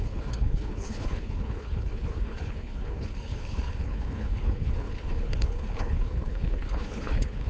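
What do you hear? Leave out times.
Mountain bike rolling fast along a dirt forest trail: steady tyre and riding noise under heavy wind noise on the microphone, with scattered clicks and rattles from the bike.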